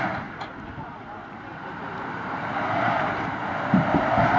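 A vehicle engine revving, its pitch dipping and then climbing steadily, with a thump about four seconds in.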